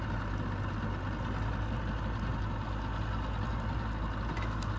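Boat's outboard motor idling, a steady low hum that does not change.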